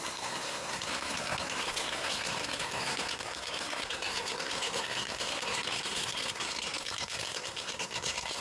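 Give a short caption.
A 1:29 scale model train of Aristo-Craft GP40 diesel locomotives and USA Trains tank cars rolling past on metal garden-railway track: a fast, steady clatter of wheels clicking over the rails and joints, with a faint steady whine underneath.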